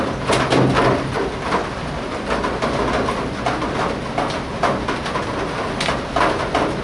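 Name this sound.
bird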